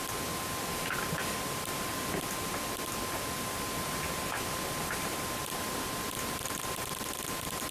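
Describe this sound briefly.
Computer keyboard typing in quick bursts of clicks, with scattered single clicks between, over a steady hiss and a faint steady high whine.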